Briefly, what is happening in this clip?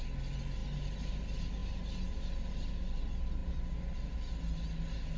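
Steady low rumble of a car's engine and tyres, heard from inside the cabin while driving through city streets.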